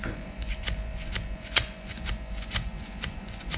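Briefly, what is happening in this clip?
Light, papery clicking and ticking from a handmade cardboard and craft-foam toy buckle as hands twist and work its parts.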